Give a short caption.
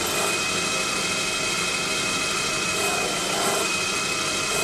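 Proxxon PD 250/e lathe running steadily with a carbide insert boring bar cutting hardened steel inside the bore of a gear: a steady motor whine with a continuous cutting hiss.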